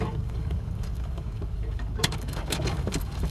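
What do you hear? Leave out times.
Pickup truck driving slowly over a rough wooded dirt trail, heard from inside the cab.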